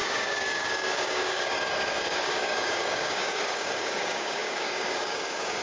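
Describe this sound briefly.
DeWalt DW872 14-inch multi-cutter metal chop saw cutting through a 3/8-inch by 3-inch aluminium bar.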